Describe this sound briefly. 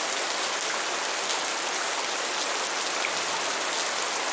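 Steady heavy rainfall: an even hiss of countless drops, with a few distinct drop ticks here and there.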